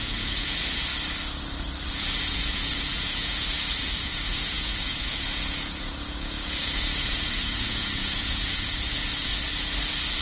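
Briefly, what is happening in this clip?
Suzuki DR650 single-cylinder engine running steadily under way on a gravel road, with wind and tyre noise.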